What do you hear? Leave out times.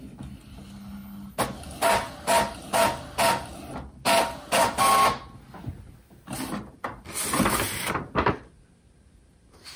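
Epson EcoTank ET-3850 inkjet printer running an automatic two-sided print job. It makes whirring mechanical passes that start and stop.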